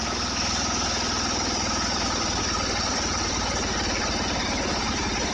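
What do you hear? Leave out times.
Bolens 1220 lawn tractor's 12 hp Tecumseh single-cylinder engine idling steadily, close up with the hood open.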